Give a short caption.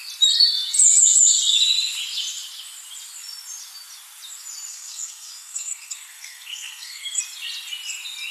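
Birds chirping and trilling in several short bursts.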